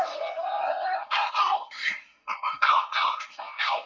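A child's high-pitched squealing and laughing: one long held squeal, then quick rising-and-falling yelps and a run of short, high laughing notes.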